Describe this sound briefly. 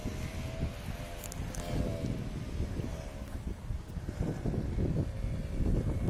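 Wind buffeting the phone's microphone in gusts.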